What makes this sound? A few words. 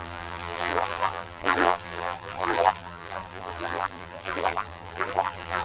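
water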